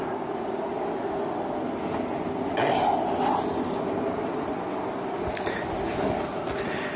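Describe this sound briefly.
Steady low background rumble.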